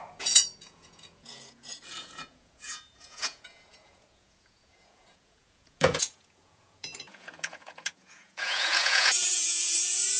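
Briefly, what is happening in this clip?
A few light clicks and knocks.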